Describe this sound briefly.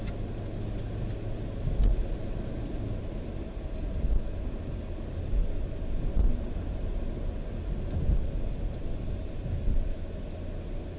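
Car driving along a road, heard from inside the cabin: a steady low rumble of engine and tyre noise.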